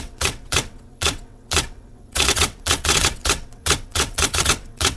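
IBM Selectric electric typewriter being typed on with its top cover raised, each keystroke a sharp, deafening clack from the golf-ball typing element. The strokes come about three a second at first, then faster and denser from about two seconds in.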